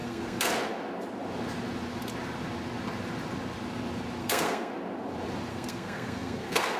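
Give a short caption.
Gunshots echoing in an indoor shooting range, a .44 Magnum revolver among them: about two dozen sharp reports at irregular intervals, some in quick pairs, each ringing briefly off the walls. A steady low hum lies beneath.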